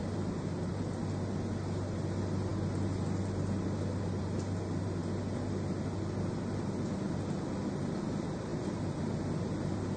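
Steady room noise: a constant low hum under an even hiss, with no distinct sounds standing out.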